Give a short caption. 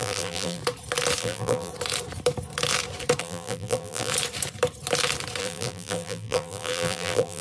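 Blocks of crunchy white gym chalk snapped and crushed between the fingers: a dense run of crisp cracks and crumbly crunches, one after another, as the pieces break down into powder.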